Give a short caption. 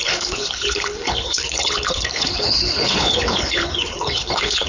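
Hands washing pieces of raw goat meat in a stainless steel pot of water: irregular splashing and dripping as the pieces are squeezed and lifted out of the water.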